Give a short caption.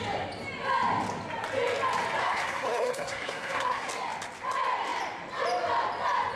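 A basketball game in a large gym: the ball bouncing on the hardwood court.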